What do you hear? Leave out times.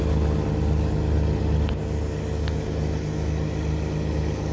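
Kolek fishing boat's engine running steadily, a low, evenly pulsing throb with a steady hum over it.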